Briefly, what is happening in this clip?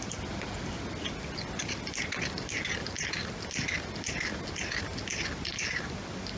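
Sphynx cat chewing on its own tail.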